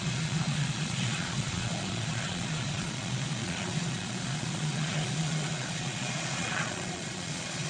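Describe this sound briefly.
Airbus A320-232's IAE V2500 turbofan engines at taxi power.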